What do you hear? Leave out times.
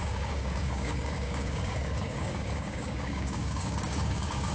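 Chevrolet Chevelle SS V8 idling steadily, heard from close behind at its exhaust.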